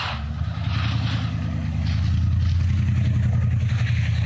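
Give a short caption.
A 1983 Dodge D150 pickup's engine, running on open headers with no exhaust, revs hard and holds high revs as the truck drifts through snow, with a hiss of spinning tyres.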